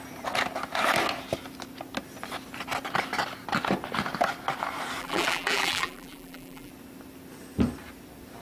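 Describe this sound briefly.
An SSD's cardboard retail box and black plastic packing tray being handled as the drive is opened up and lifted out: irregular rustling and scraping with a few sharp plastic clicks and knocks.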